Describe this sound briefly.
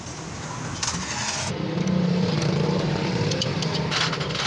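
Workshop noise: a motor-vehicle engine running with a steady hum that swells and fades, sharp metallic clicks and clinks of tools on the suspension, and people talking.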